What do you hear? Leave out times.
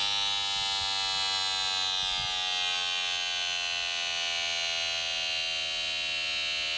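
Homemade mini air raid siren built from a VCR head drum, rim-driven by a motor, sounding a shrill wail.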